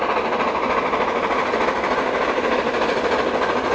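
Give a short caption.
GWR Castle Class 4-6-0 steam locomotive 5043 working hard up Hatton Bank with a passenger train, its exhaust steady and drawing closer.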